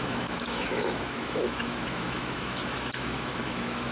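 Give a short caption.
Close-up eating sounds of someone chewing baso aci, tapioca meatballs in spicy broth, with a handful of sharp mouth clicks.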